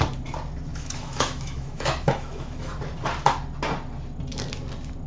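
Scattered rustles and light clicks of a cardboard Upper Deck SPx hockey box and its foil card pack being handled and set down on a glass counter, over a steady low hum.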